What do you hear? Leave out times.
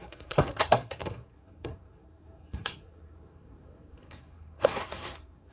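Stiff plastic packaging being handled.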